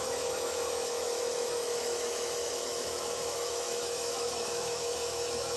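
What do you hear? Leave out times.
Automatic filter-bag tubing and sewing line running, its industrial sewing head stitching the filter tube: a steady mechanical whir with a constant whine.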